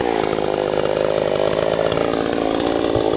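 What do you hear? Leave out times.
Chainsaw running while cutting branches and sticks on the ground. Its pitch dips and rises again several times as the chain bites into the wood and frees itself.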